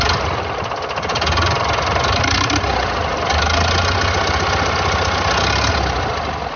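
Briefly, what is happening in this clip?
Case 830 pull tractor's engine running as the tractor drives slowly.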